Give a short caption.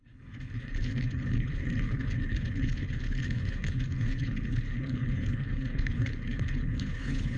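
Wind rushing over a handlebar-mounted camera's microphone and tyres running on a wet road as a bicycle rides fast downhill.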